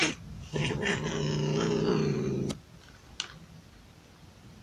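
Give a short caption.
Two cats tussling: short hisses and two long, low yowls.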